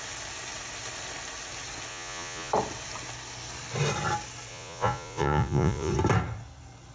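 Shrimp and tomato sauce sizzling in a nonstick frying pan, with a silicone spatula knocking and scraping against the pan a few times. Near the end a glass lid clatters onto the pan, its loudest knock, and the sizzling then drops off to a faint hiss under the lid.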